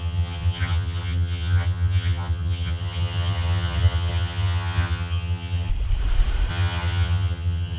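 Small waves lapping and washing up onto a sandy beach, the hiss of the wash swelling and easing, over a steady low rumble of wind on the microphone.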